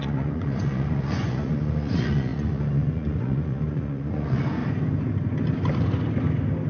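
Steady low rumble of a vehicle driving along a road, engine and tyre noise, with traffic passing.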